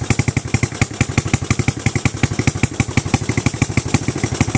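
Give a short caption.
Small 100cc dirt bike engine running steadily at high revs throughout, a fast, even pulsing, as the bike climbs a hill on which its tyre won't grip.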